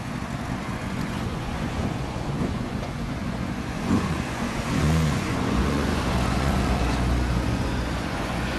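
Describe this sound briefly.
Sport motorcycles pulling away and riding off, engines running with the revs rising and falling, among them a Honda CBR1000RR Fireblade's inline-four through a Moriwaki aftermarket exhaust. Other road traffic runs underneath.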